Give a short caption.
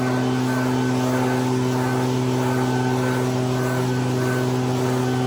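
Echo backpack leaf blower's two-stroke engine running steadily at high throttle, with the rush of its air stream blowing dry leaves.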